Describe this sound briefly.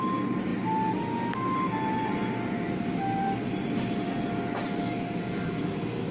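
Automatic car-wash machinery running: steady water spray and soft-cloth curtains washing over a car.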